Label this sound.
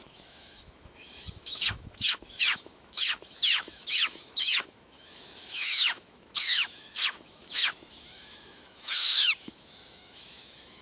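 animal calls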